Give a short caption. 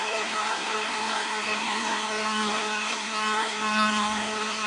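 Corded electric palm sander running steadily while sanding a wooden canvas frame: a constant, even-pitched motor whine over the scratch of the pad on the wood.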